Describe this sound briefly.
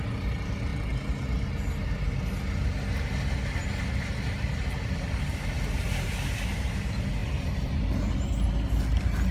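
Car engine and road rumble heard from inside the cabin while driving slowly through floodwater covering the street.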